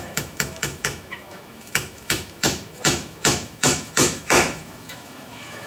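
Hammer tapping a nail into a mango tree trunk: a run of light quick taps, then after a short pause about eight harder, slower blows, the last one the loudest.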